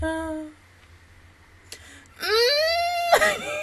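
A woman's short hummed "mm" near the start, then, about two and a half seconds in, a long high drawn-out vocal wail that rises and then falls in pitch.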